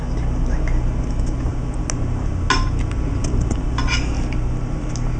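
A dinner plate clinking as a cat tugs at a pork chop on it: a sharp click about two seconds in, one ringing clink half a second later, and a short cluster of clicks a second and a half after that, over a steady low hum.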